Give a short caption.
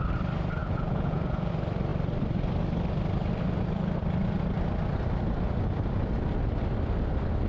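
18 hp super kart's engine running under way, heard from a camera mounted on the kart, its note staying fairly steady with only small rises and falls.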